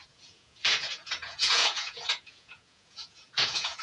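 Kitchen knife cutting up a block of butter, knocking sharply against the surface beneath several times, a second or so apart, with a short scrape in between.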